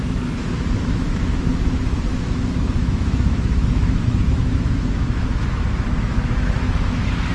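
Steady low outdoor rumble: wind buffeting the microphone, mixed with distant traffic.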